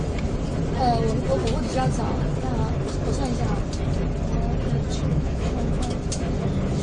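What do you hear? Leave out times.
Steady low rumble of engine and road noise inside a moving vehicle's cabin, with quiet voices talking on and off over it.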